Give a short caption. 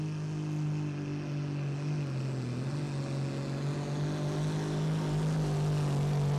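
Super Sport class pulling tractor's turbocharged diesel engine running flat out during a pull, with a high turbo whine over the engine note.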